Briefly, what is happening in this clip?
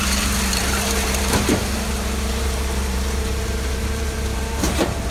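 Trailer-mounted concrete pump running steadily under load.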